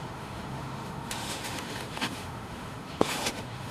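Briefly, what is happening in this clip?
Metal spade digging in a hole: about half a dozen short, sharp scrapes of the blade through soil and against the buried ceramic pot.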